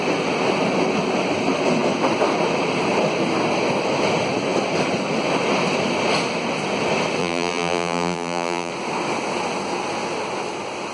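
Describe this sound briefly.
Steady rushing noise of a passenger train's coaches running past a station platform at speed in heavy rain, the roll of the wheels blended with the downpour.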